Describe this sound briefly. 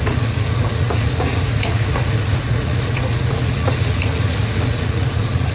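Diced onions and minced garlic sizzling in oil in a stone-coated wok, stirred with a wooden spatula that clicks and scrapes against the pan now and then.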